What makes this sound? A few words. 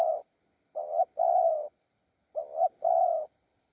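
dove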